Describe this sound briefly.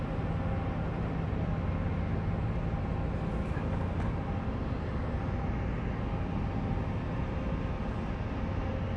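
Steady low rumble of the heavy-lift crane vessel Bokalift 1's machinery as it manoeuvres slowly in harbour, with faint steady humming tones over it.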